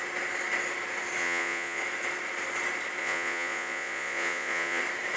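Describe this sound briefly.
Tractor engine running steadily under load while pulling a disc through a field, heard from inside the cab as a constant drone with a steady whine.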